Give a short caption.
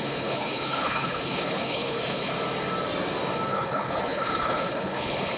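Heavy horizontal lathe running, turning a large steel drum while the tool cuts its rim: a steady machine hum with several held whining tones over a grinding haze.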